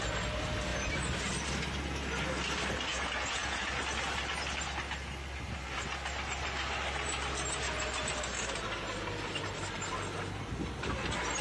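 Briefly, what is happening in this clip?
Bulldozer's diesel engine running steadily.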